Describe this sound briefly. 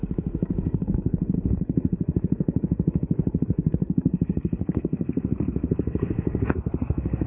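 CFMoto 300SS single-cylinder engine running as the motorcycle slows down and comes to a stop, with wind noise on the microphone.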